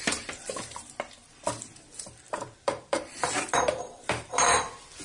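Wooden spatula scraping and knocking minced mutton out of a bowl into a food processor bowl: a run of irregular clacks and taps, the loudest about four and a half seconds in.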